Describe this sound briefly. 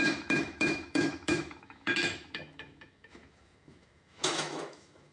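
Hand hammer striking red-hot steel held in tongs on an anvil.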